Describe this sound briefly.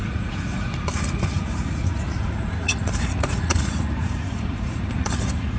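Hands handling food on a banana leaf: faint scattered crackles and clicks.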